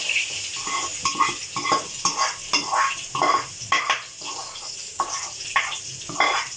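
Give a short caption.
A spoon scraping and knocking against a black non-stick kadhai as the cooked mustard-greens saag is tipped out into a bowl.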